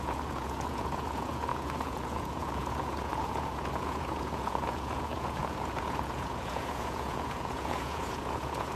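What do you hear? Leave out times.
Heavy rain falling steadily, a dense unbroken hiss of drops with a steady low hum underneath.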